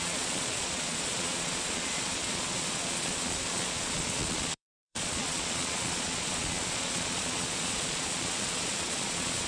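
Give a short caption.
Steady rushing of falling water from a waterfall, an even unbroken roar of white water.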